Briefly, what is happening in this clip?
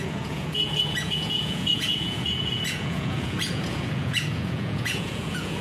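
Steady road traffic rumble.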